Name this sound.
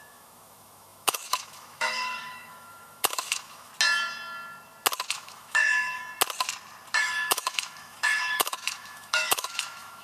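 suppressed rifle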